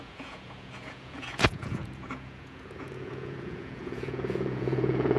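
Black iron pipe fittings handled and fitted together by hand: a few light clicks, then one sharp metal knock about one and a half seconds in. A steady engine-like hum builds up in the background from about halfway through and grows louder toward the end.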